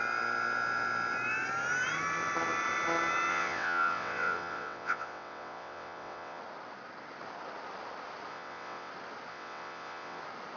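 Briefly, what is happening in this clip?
Electric motor and propeller of a Proxima 2 radio-controlled model plane.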